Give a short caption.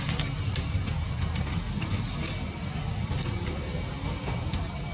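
Outdoor ambience.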